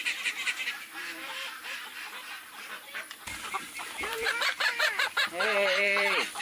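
Chickens clucking and squawking, faint at first and then a loud, busy run of calls in the second half, including one longer drawn-out call about five and a half seconds in. A brief low thump just before the calls grow loud.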